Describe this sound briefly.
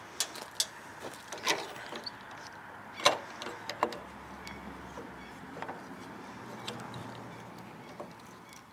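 Scattered light knocks and clicks.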